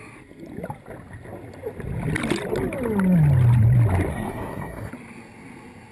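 Underwater bubbling and gurgling of scuba exhaust bubbles, heard through a GoPro's waterproof housing. About three seconds in comes a loud low rumble that falls in pitch, and then it fades.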